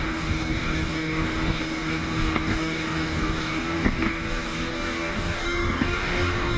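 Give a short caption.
Sea-Doo jet ski engine running under way, its pitch shifting with the throttle.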